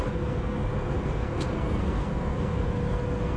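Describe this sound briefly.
Sherp amphibious ATV's engine and drivetrain running steadily as it drives through icy water, heard from inside the cab: a constant low drone with a steady whine over it.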